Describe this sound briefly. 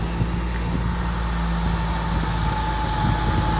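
Fendt 936 tractor's six-cylinder diesel engine running as the tractor drives on an asphalt lane, with tyre and road noise. It grows louder as the tractor comes close and passes.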